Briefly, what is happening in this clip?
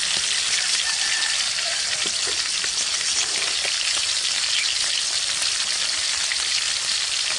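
Chicken leg quarter deep-frying in hot oil in a steel wok: a steady sizzle full of fine crackles.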